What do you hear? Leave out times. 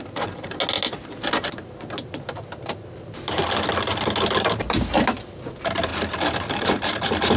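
Clicks, clatter and small rattles of screws, nuts and acrylic frame plates being handled and fastened by hand while an Anet A8 3D printer kit is assembled. The clicks come in bursts with gaps between them.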